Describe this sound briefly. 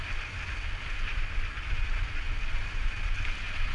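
Propain Tyee enduro mountain bike ridden fast downhill over a leaf-strewn dirt trail: tyres rolling over leaves and dirt, with the bike rattling and wind buffeting the helmet-mounted microphone.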